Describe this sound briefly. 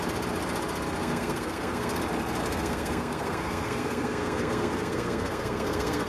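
Power rice thresher running steadily at working speed: its small single-cylinder engine drives the threshing drum while rice stalks are fed in by hand.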